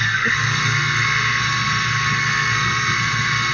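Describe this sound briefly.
Electric motor of an underwater scooter (diver propulsion vehicle) running steadily underwater, a constant whine over a low hum.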